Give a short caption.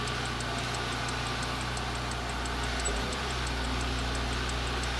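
Semi truck's diesel engine running steadily at low speed, heard from inside the cab.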